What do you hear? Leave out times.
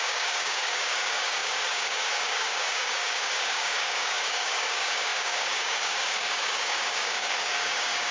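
A vehicle passes.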